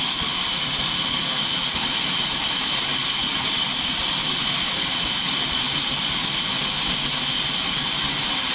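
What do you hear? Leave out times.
Large vertical band saw of a sawmill running, a steady high-pitched whine over a hiss, unchanging throughout.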